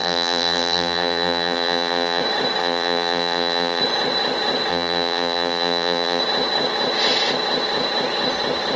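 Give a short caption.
Kabolite 970 RC hydraulic excavator running, its hydraulic pump and motor giving a steady mechanical whine with a fast buzzing texture.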